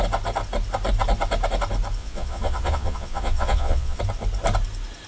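Coin scraping the rub-off coating of a scratch-off lottery ticket in quick, repeated back-and-forth strokes, with a brief pause near the end.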